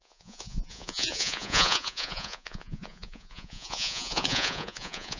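Paper rustling and crinkling: a run of sharp crackles with two louder swells, about one and a half seconds in and about four seconds in, cutting off suddenly at the end.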